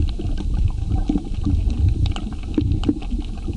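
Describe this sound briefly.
Underwater reef ambience heard through a camera's waterproof housing: a steady, low, muffled rumble with many faint clicks and crackles scattered through it.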